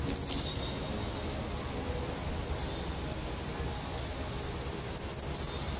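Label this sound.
bird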